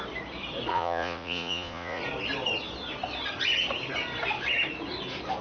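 Chickens clucking quietly, with short high calls scattered throughout.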